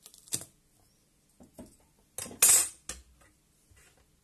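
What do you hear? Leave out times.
Irregular small metallic clicks, clinks and scrapes of a screwdriver working small screws and metal mounting brackets on a laptop display panel.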